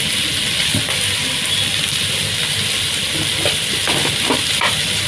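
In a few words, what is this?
frying food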